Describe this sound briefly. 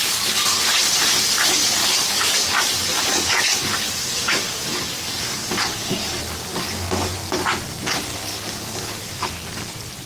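Spice masala of onion, mustard paste and ground spices sizzling hard in hot oil in a pan after a little water is added.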